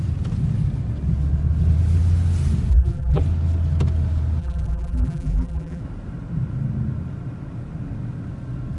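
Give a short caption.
A car driving on a snow-covered road, heard from inside the cabin: a steady low rumble of engine and tyres, with a few faint clicks.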